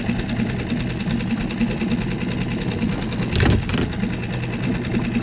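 Small boat outboard motor running steadily at low trolling speed, with one sharp knock a little past halfway.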